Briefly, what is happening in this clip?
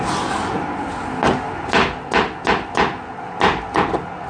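Kitchen knife chopping peeled cucumber into cubes on a cutting board.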